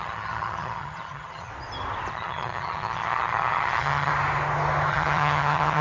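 BMW 440i coupe driving on the road, its tyre noise building as it approaches, with the steady note of its turbocharged 3.0-litre straight-six coming in about halfway through and stepping slightly higher in pitch near the end.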